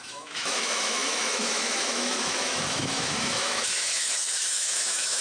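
A steady rushing hiss from a hair-styling tool worked on a wig. It turns brighter about three and a half seconds in and cuts off abruptly just before the end.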